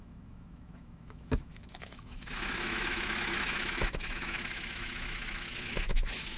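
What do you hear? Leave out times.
Hand-scrubbing of a metal air-motor end plate with a rag.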